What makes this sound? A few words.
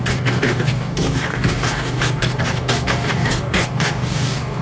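paintbrush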